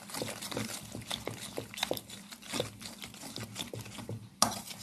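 A spoon stirring wheat flour and water into batter in a stainless steel bowl: soft wet squelching with irregular light clicks and scrapes of the spoon on the bowl, and a sharper knock about four and a half seconds in.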